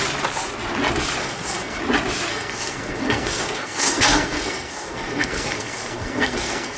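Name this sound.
footsteps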